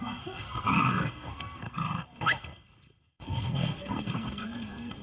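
Two dogs play-fighting, growling at each other in rough bursts, with one short, sharp, rising yelp a little before the middle. The sound drops out for about half a second just after the yelp.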